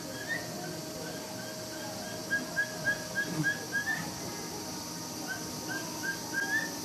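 Capybara giving a series of short, high chirping calls, about three a second, in runs of several with brief breaks. These are the stress calls of a capybara separated from its herd and calling to it.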